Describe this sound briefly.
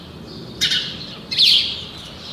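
Eurasian blackbirds calling.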